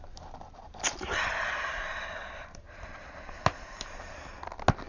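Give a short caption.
Cardboard Jolo Chip box being handled and opened: several sharp clicks and taps of the card, with a couple of short stretches of scraping rustle.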